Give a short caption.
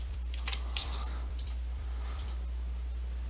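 A few scattered computer keyboard keystrokes and mouse clicks, faint over a steady low hum.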